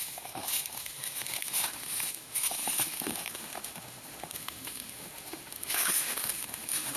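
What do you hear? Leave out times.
Dry palm fibre and leaf litter rustling and crackling as a plastic container of beetles is handled and tipped against a rotting palm stump. Scattered clicks run through it.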